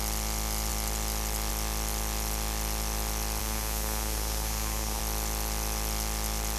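Steady electrical hum with a faint hiss, unchanging throughout, with no crowd or commentary.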